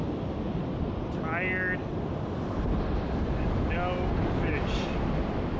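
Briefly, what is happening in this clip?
Heavy wind buffeting the microphone of a camera mounted on a moving e-bike, with surf running behind it.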